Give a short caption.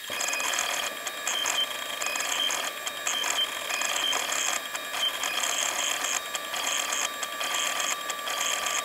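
Prusa Mini+ filament 3D printer running at 20x timelapse speed: a fast, high-pitched chirping and whirring from its stepper motors and cooling fan.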